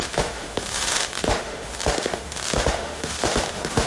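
Sharp, irregular cracks and bangs, several a second, over a steady hiss from a large blazing bonfire.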